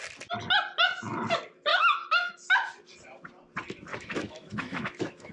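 Shiba Inus play-fighting: a quick run of about six high-pitched play barks in the first three seconds, then scuffling and paw knocks.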